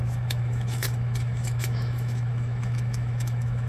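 Paper pieces being handled: faint ticks and rustles as a small paper sentiment strip is worked onto a die-cut paper embellishment, with one sharper click about a second in, over a steady low hum.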